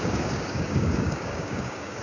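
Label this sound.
waves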